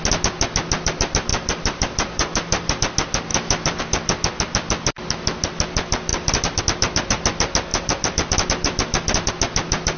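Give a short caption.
Ussuri bat echolocation calls, made audible as from a bat detector.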